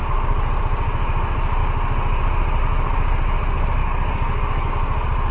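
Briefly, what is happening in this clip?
Motorcycle riding at steady speed.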